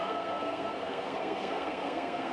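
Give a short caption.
Hankyu Kyo-train electric train running steadily along the line, heard from inside: an even rumble of wheels on rail with a steady whine on top, its pitch drifting slightly.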